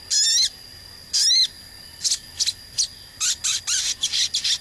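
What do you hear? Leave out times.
Olive-backed sunbird (sogon) calling with sharp, high 'cuit cuit' chirps.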